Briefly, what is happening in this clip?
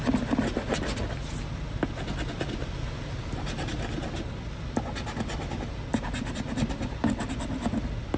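A coin scraping the coating off a paper scratch-off lottery ticket in repeated rasping strokes with short pauses.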